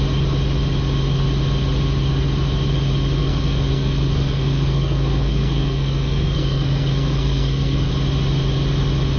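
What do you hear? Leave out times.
Helicopter in flight, its engine and rotors making a steady, unchanging drone: a strong low hum with a fainter high whine above it.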